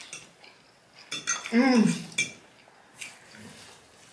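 A metal fork clinking and scraping against a ceramic plate in short separate strikes. A brief vocal sound with a bending pitch about two seconds in is the loudest thing.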